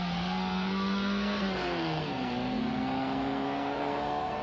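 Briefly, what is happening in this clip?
A vehicle engine running, its pitch slowly climbing.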